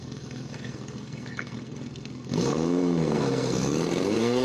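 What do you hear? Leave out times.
Portable fire pump's engine idling steadily.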